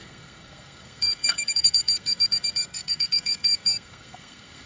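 Handheld metal-detecting pinpointer beeping rapidly at one fixed high pitch, about six beeps a second, for nearly three seconds starting a little over half a second in: the alert that its probe is close to a buried metal target.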